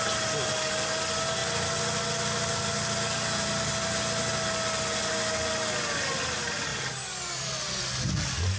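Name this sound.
drill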